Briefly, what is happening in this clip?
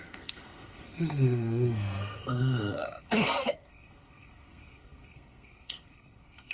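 A man's wordless vocal noises: two low, wavering grumbles in the throat.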